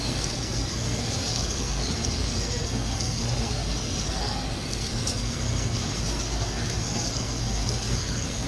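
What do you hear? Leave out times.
Steady high-pitched insect chorus, a continuous chirring, over a low steady hum.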